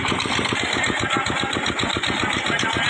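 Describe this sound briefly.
An engine running steadily with a fast, even beat.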